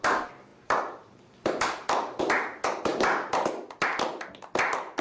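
A small group of people clapping: two single claps about a second apart, then quicker, overlapping claps for the rest.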